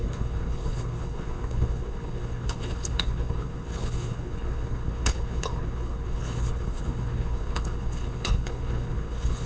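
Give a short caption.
Carving knife slicing shavings off a basswood figure in short, irregular strokes, each cut a brief crisp scrape. A low steady hum runs underneath.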